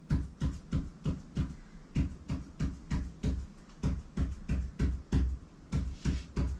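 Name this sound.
pen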